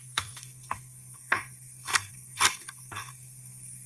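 Fresh ginger being crushed with the flat of a kitchen knife on a wooden cutting board: about seven sharp knocks at uneven spacing, roughly two a second.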